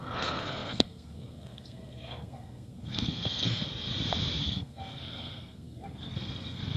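A person breathing audibly close to the microphone: four long, hissing breaths. There is a single sharp click about half a second in.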